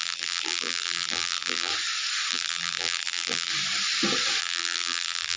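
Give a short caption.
Chopped spring onions, tomato and green chillies sizzling in oil in a nonstick kadhai, with a steady hiss, while a spatula scrapes and stirs them in irregular strokes. The vegetables are being sautéed as the masala base.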